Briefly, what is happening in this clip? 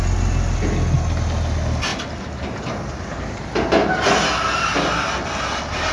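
Heavy diesel trucks going by.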